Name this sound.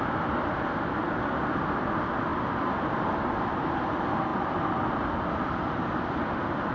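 siren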